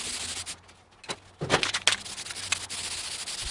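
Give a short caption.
Aerosol spray paint can spraying.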